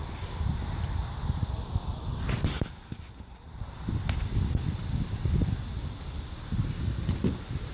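Low, irregular rumble of handling and wind on the microphone with a few sharp clicks, the loudest about two and a half seconds in. Near the end a car door is unlatched and swung open with a click.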